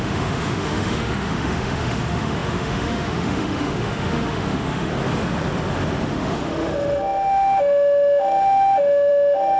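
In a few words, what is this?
crossing alarm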